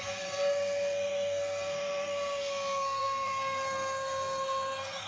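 Table-mounted router with a quarter-inch round-over bit, switched on and running up to speed, then holding a steady high whine along with the rush of air through its dust extraction.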